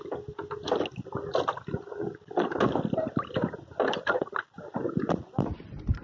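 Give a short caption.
Water splashing and slapping against a paddled canoe's hull, with paddle strokes in the water.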